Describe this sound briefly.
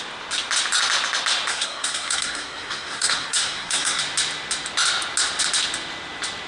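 Robotic woodpecker's striker tapping on a metal railing in rapid, irregular bursts of knocks, its rhythm driven by nearby wireless and phone signals.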